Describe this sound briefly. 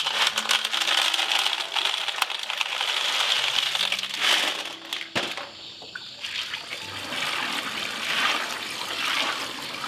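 Water running and splashing, with short breaks a couple of times.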